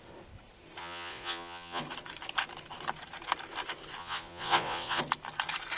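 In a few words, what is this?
fuses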